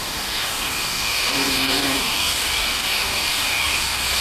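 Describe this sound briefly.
Insects buzzing steadily and faintly.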